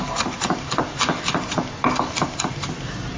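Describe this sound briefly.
Cleaver chopping and mincing garlic cloves on a wooden chopping board.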